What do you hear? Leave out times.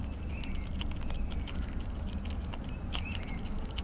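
Gray squirrel eating peanuts close to the microphone: a run of quick, sharp crunching and crackling clicks as it chews through nuts and shells. Small birds chirp in the background over a steady low rumble.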